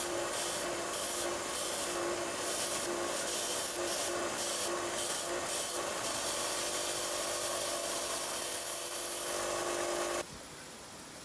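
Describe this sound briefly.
Bench grinder's wire wheel spinning with rusty steel screws held against it, scrubbing the rust off in short passes.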